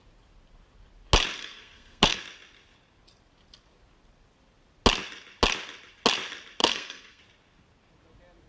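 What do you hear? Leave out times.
Springfield XD(M) 5.25 semi-automatic pistol firing a stage string.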